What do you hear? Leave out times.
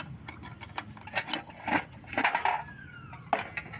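Metal clinks and knocks of a spanner working on a diesel filter head and its parts in a stainless steel basin.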